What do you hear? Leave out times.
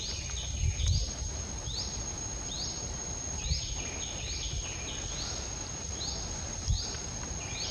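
Outdoor insect chorus.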